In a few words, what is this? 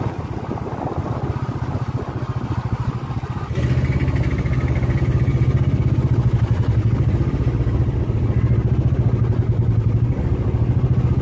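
vehicle engine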